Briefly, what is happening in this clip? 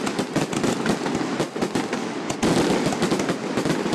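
Loud fireworks barrage: aerial shells bursting in rapid, overlapping succession, a continuous run of bangs and crackling with no break.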